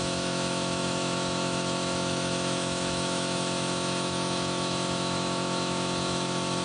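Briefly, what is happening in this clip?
Gravity-feed air spray gun hissing steadily as it sprays finish onto a wooden door, over a steady hum of tones.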